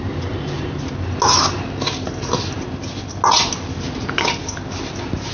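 Spoon stirring ground spice powder in a stainless steel bowl, with two sharper knocks of the spoon on the bowl, about one and three seconds in, and a few lighter taps.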